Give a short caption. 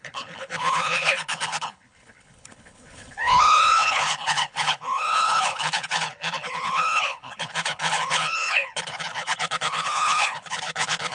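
Domestic geese honking repeatedly, call after call with only brief pauses, in an aggressive squabble with necks stretched low at one another.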